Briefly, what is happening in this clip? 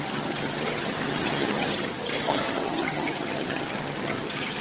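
Steady sound of moving water in an indoor swimming pool, with water lapping and trickling.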